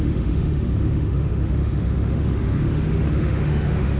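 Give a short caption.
Motorcycle engine and wind rumble on a Suzuki GSX-R sportbike, recorded by the rider's camera.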